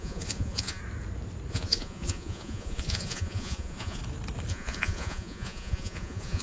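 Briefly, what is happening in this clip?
Langoustine tail shell crackling and clicking as it is peeled apart by hand.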